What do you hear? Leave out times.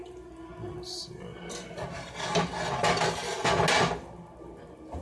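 Cookware clatter at a gas stove: a spoon scraping and tapping in a cast-iron skillet of cheese sauce while a metal bowl of noodles is handled.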